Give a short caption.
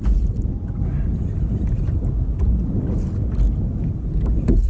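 Wind buffeting the microphone and choppy sea water slapping against a plastic sit-on-top kayak hull, a constant low rumble with scattered small clicks and splashes.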